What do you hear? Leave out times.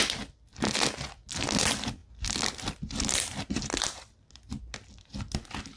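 Thick slime being pressed, stretched and folded by hand, making sticky clicks and pops.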